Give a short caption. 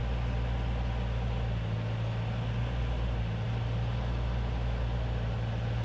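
CAT 302.7D mini excavator's diesel engine running steadily.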